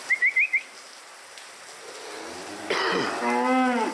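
Four quick rising whistled notes from a person, then a Holstein cow mooing once for about a second, its pitch falling at the end, over the patter of rain.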